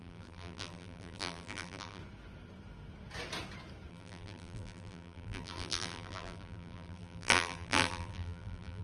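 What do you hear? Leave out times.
Irregular metallic clicks and knocks of parts being handled inside an opened gas stove's sheet-metal casing, with a few sharper knocks.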